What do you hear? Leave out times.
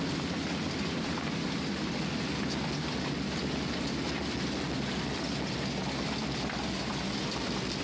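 1949 Bombardier B12 snow bus travelling across the ice, heard from inside its cab.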